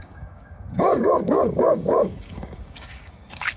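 A dog barking five times in quick succession about a second in, each bark rising and falling in pitch.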